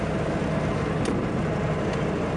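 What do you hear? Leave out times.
Light aircraft's engine and propeller heard from inside the cabin, running steadily as the plane rolls along the runway after landing.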